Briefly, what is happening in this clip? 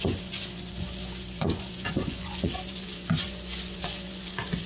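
Lemon rice sizzling in a nonstick frying pan.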